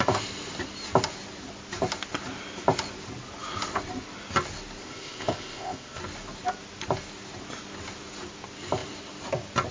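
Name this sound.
turntable mechanism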